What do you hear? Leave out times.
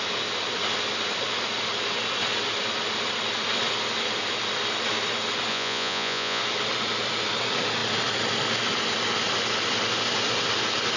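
Seagate Medalist hard drive spindle motor with four bare platters spinning up from low speed on a home-made sensorless BLDC controller.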